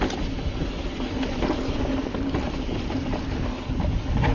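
Mountain bike riding fast down a rough dirt trail. Wind on the microphone and tyres on the ground make a constant low rumble with a steady hum underneath, and the bike rattles and knocks over bumps.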